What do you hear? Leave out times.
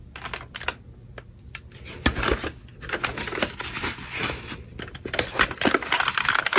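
Foam darts being pushed into toy dart blasters' plastic barrels and cylinders: scraping and rubbing of foam on plastic with many sharp plastic clicks.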